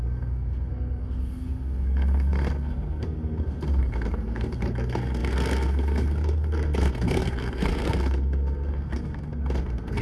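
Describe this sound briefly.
Dennis Trident 2 double-decker bus with Alexander ALX400 body, heard from inside while driving along.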